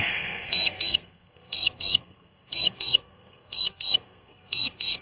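DJI Phantom 3 remote controller beeping during return-to-home: a high double beep repeated about once a second, the alert that the drone is in its return-to-home sequence.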